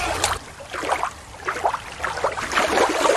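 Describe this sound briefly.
Shallow water lapping and splashing around plastic toys at a rocky shore.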